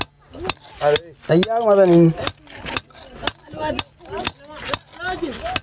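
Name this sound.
hammer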